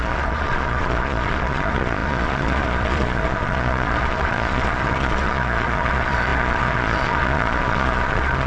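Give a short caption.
Wind rushing over the microphone of a camera on a racing bicycle ridden at about 28 mph.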